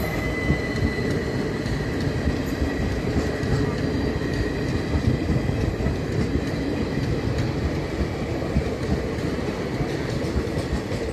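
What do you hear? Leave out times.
Indian Railways ICF passenger coaches rolling past close by in a steady, continuous rumble of wheels on rail, with repeated clickety-clack as the wheels cross rail joints.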